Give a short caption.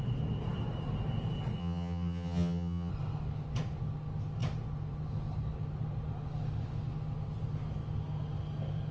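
Inside a Kawasaki–CRRC Sifang CT251 metro car.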